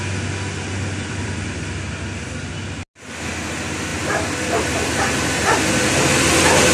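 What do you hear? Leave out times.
Two heavy diesel dump trucks passing on a road one after the other, engine hum and tyre noise together.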